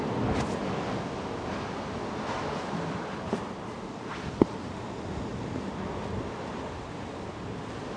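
Steady wash of the sea against the rocks with wind on the microphone. A single sharp knock about four and a half seconds in, with a fainter one a second before it.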